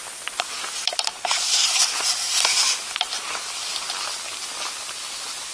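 Handling and movement noise close to the microphone: three sharp clicks about a second in, then a couple of seconds of rustling, and one more click just after three seconds.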